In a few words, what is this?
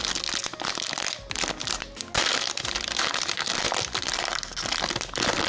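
plastic wrapper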